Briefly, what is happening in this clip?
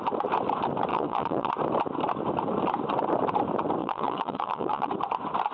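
A pair of carriage horses trotting on asphalt, their shod hooves clip-clopping in a steady, fast rhythm.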